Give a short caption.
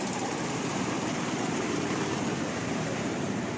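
Steady rumble of an engine running.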